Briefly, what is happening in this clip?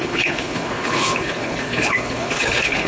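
A cat chewing a dry treat: faint, scattered crunching clicks.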